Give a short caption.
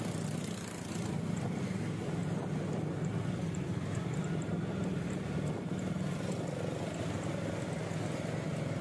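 A vehicle's engine running steadily while driving through city traffic.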